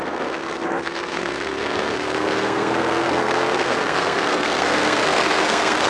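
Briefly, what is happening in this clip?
Suzuki SV650's V-twin engine running on the road, with wind rushing over the microphone.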